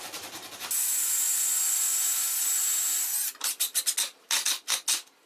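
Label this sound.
power tools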